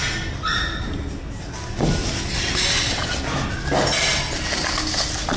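Handling noises as a small packaged part is unwrapped: rustling plastic wrap in short bursts, with one sharp knock about two seconds in.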